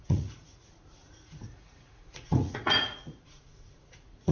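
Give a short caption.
Wooden rolling pin knocking and clattering on a marble rolling board while dough is rolled out and turned by hand: about seven separate knocks.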